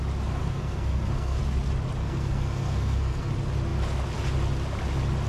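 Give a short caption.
Suzuki 300 outboard motor running steadily with the boat underway, its low hum mixed with water rushing in the wake.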